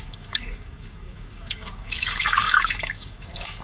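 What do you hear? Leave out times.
Pieces of raw carp being washed by hand in a steel bowl of water: intermittent splashing, sloshing and dripping, with small knocks against the bowl.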